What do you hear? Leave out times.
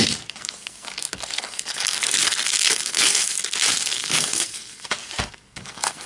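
Foil wrappers of Bowman baseball card packs crinkling and the box's wrapping tearing as a card box is opened and the packs are pulled out and stacked, in irregular rustling spurts.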